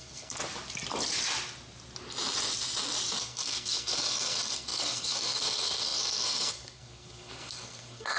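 A cloth rag scrubbing the inside of a rusty bicycle bottom bracket shell: a long stretch of rubbing hiss in the middle, with shorter strokes before it and a couple of sharp knocks near the end.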